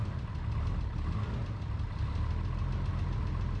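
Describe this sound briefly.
Holden VL Turbo Commodore's turbocharged RB30 straight-six idling steadily on cold oil, just after being started.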